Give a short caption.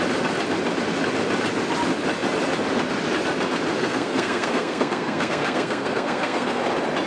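A long freight train of coal gondolas, boxcars, tank cars and covered hoppers rolling past at speed: the steady noise of steel wheels on the rails, with a faint rhythmic clicking from the wheels crossing the rail joints.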